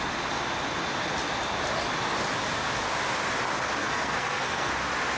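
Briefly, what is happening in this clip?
Steady city street traffic noise: an even, continuous rush of passing vehicles with no single event standing out.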